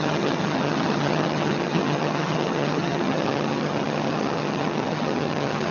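Ocean surf washing over rocks offshore, a steady rushing noise, with some wind on the microphone.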